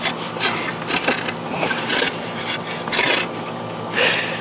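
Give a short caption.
Irregular scraping and rubbing of a wooden shovel handle as a pig noses and bites at it.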